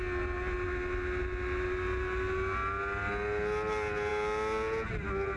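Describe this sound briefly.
Sport motorcycle engine at high revs, ridden on track, heard from onboard.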